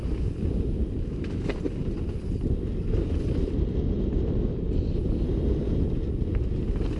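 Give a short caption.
Wind buffeting a helmet-mounted camera's microphone at speed on a mountain-bike descent: a loud, steady low rumble with tyre and trail noise underneath.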